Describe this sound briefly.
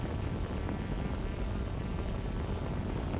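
DJI Phantom 2 quadcopter's four motors and propellers whirring, heard from a camera mounted on the drone itself, with wind buffeting the microphone.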